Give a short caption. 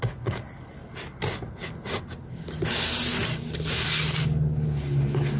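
Hobby craft knife slicing through packing tape on a cardboard shipping box: a few sharp clicks and scratches.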